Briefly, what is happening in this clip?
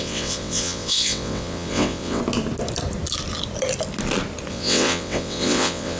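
Close-up chewing and crunching of crisp spiral-cut potato chips.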